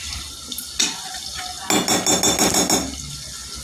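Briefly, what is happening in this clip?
Metal spoon clinking against a stainless steel bowl while mixing salt into a spice paste.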